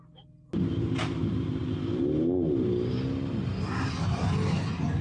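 Scooter engine running under way, starting suddenly just under a second in, with its pitch rising and then falling once about halfway through.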